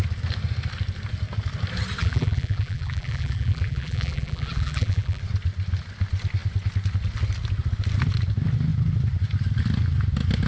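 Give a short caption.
Dirt bike engine running at low revs, climbing a rough, rutted dirt trail, its pitch rising and falling in the later part. Frequent knocks and rattles come from the bike over rocks and ruts.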